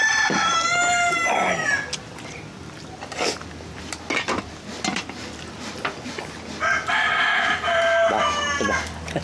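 A rooster crowing twice, each crow about two seconds long and falling away at the end, with a few sharp clicks of cutlery on a plate in between.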